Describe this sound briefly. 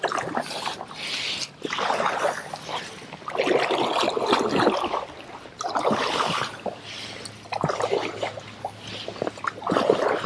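Kayak paddle strokes in shallow marsh water.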